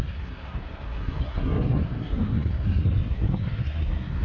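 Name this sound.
wind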